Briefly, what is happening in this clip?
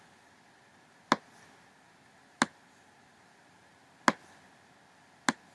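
Computer mouse button clicking: a quick double click.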